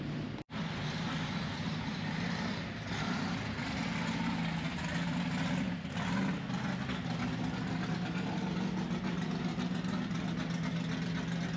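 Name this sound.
car engine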